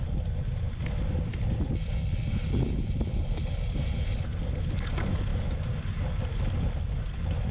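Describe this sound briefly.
Steady wind rush on the microphone of a camera carried by a cyclist riding a track race, with a faint steady hum underneath.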